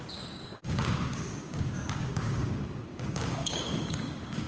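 Basketball bouncing on a hardwood gym floor, with sneakers giving several short, high squeaks as the player cuts and moves.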